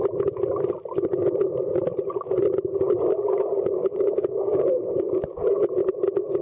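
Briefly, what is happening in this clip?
Muffled underwater noise picked up by a camera's microphone held below the surface: a steady, dense rumble with scattered crackling clicks throughout.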